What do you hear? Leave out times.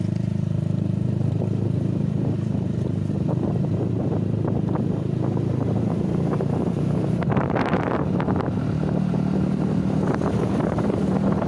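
Yamaha NMAX V2 scooter's engine pulling away and riding at about 30 km/h, with rushing wind and road noise over the engine while moving.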